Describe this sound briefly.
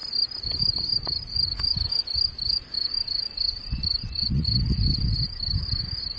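Crickets chirring steadily in a continuous, high, pulsing trill.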